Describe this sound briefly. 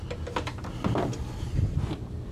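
A Bambu Lab P1P 3D printer being set down and slid into place on a wooden shelf of a metal shelving rack: scattered knocks and scrapes.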